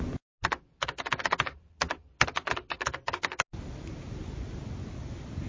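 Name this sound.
clicking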